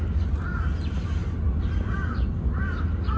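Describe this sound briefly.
Crows cawing.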